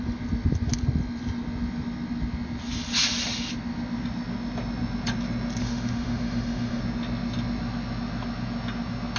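Air conditioner outdoor unit running with a steady hum. About two and a half seconds in comes a short, loud hiss of R-22 refrigerant escaping as the charging hose is uncoupled from the service port, after a few clicks of handling the fittings.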